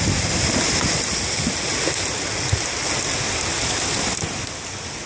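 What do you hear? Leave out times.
A steady rushing hiss of river ice going out: broken ice floes and water moving past and scraping along the rocky bank.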